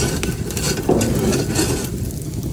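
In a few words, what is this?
wood fire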